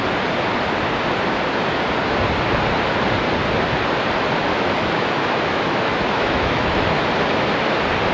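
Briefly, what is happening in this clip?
Distant ocean surf heard from a clifftop: a steady, even wash of noise with no single wave breaks standing out.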